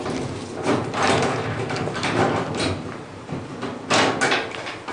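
Nut driver turning out a 5/16-inch hex-head screw from the sheet-metal lid bracket of a dryer cabinet: metal scraping and clicking as the driver works the screw, with a sharper clatter about four seconds in.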